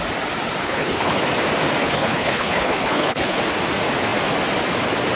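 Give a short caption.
Steady rush of a fast, shallow creek running over rocks.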